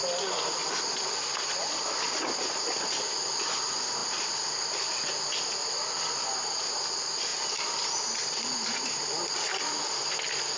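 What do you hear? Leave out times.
Steady high-pitched drone of a forest insect chorus, holding two even pitches without a break, with scattered faint clicks over it.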